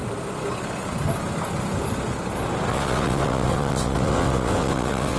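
Kiha 1 narrow-gauge railcar's engine running as it moves past at low speed, its low hum swelling to its loudest about four seconds in and then easing off, with a brief high-pitched sound at the loudest point.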